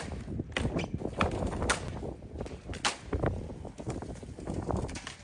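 Skateboard kickflips on concrete: the tail popping and the deck and wheels slapping down on landing, heard as several sharp cracks, with the wheels rolling on the concrete between them.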